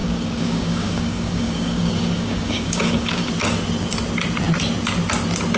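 Irregular clicking on a computer keyboard, about a dozen quick taps starting about halfway through, over a low steady hum.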